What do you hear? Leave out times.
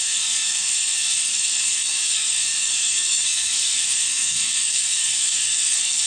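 Small electric motor and plastic gear train of a motorized LEGO Technic mobile crane whirring steadily as it lowers the outrigger legs. Two brief starts come first.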